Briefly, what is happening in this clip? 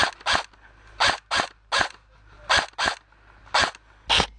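Airsoft rifle firing at close range: strings of sharp shots.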